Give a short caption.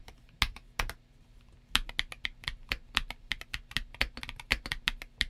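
Typing on a stock Tac Works T3 aluminium 65% keyboard with G-Square Dark Warrior switches and MG Ember Dusk double-shot ABS keycaps.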